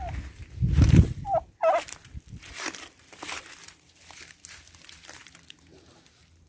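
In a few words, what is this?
turkey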